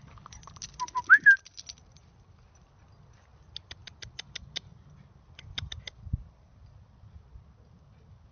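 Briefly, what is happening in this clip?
A person whistling to call a dog.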